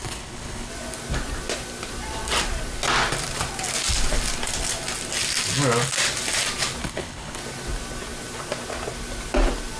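Plastic packaging crinkling and rustling as it is handled, with a few sharp clicks.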